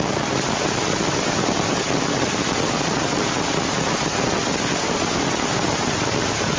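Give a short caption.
Heavy rain falling steadily on forest foliage, a dense even hiss of drops with no letup.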